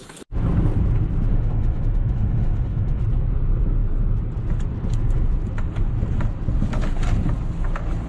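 Steady low rumble of a small hatchback car heard from inside the cabin as it drives along a dirt road, with a few faint clicks. It starts abruptly after a short quiet outdoor moment.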